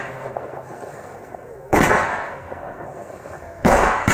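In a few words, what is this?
fireworks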